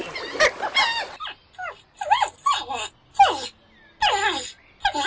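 A hedgehog's short, squeaking whimpers, each falling in pitch, come several in a row from about one and a half seconds in. Before that, a bird's wavering honk-like calls stop about a second in.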